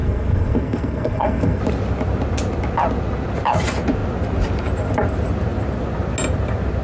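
Handling noises: about five short, scattered taps and clicks as hands turn a toad over and pick a steel ruler up off a wooden table.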